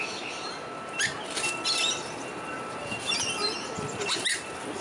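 Small birds chirping: four quick bursts of sharp, high, falling chirps, the last one the loudest, over a faint steady high tone.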